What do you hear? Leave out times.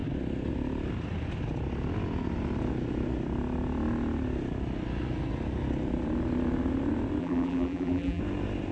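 Enduro motorcycle engine running continuously, its pitch wavering gently up and down.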